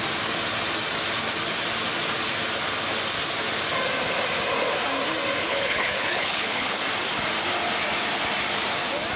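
Hydraulic drilling jumbo working at a rock tunnel face, drilling blast holes: a loud, steady, even machine noise.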